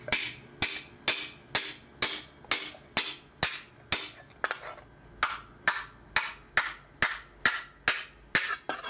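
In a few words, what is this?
hammer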